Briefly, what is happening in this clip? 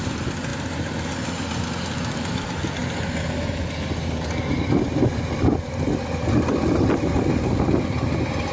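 Rice combine harvester running steadily as it harvests, a continuous engine drone.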